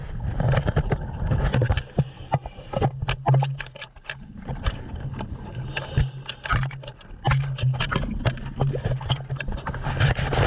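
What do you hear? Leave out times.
Underwater camera audio: knocks and scrapes as the camera housing bumps against the diver's mesh catch bag and kelp, over a low hum.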